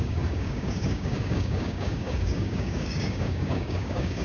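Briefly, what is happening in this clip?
Loaded coal cars of a freight train rolling past at close range: a steady, heavy low rumble of steel wheels on rail, with the rattle of the cars.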